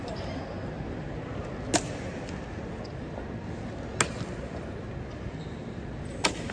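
Three sharp clacks, evenly spaced about two seconds apart, over a steady low background noise.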